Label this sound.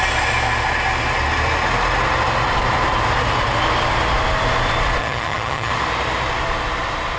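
diesel railcar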